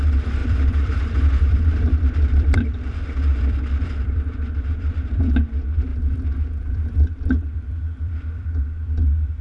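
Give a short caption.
Alfa Romeo GTV6's V6 exhaust while driving: a steady low drone at cruising speed.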